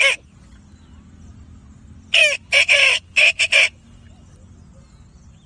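A man imitating the call of the black francolin with his voice: phrases of several short notes. The end of one phrase comes right at the start, and a full phrase of about five notes comes about two seconds in.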